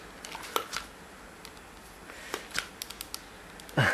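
Scattered light clicks and rubbing of hard plastic as a Nerf Ramrod blaster is handled, a few sharp ticks spread over a quiet background.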